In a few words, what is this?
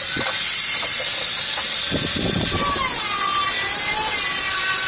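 angle grinder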